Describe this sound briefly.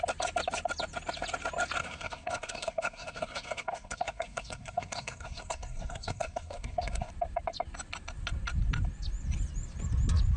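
Wooden pestle knocking into a wooden mortar, pounding a chili and garlic paste in quick, irregular strokes.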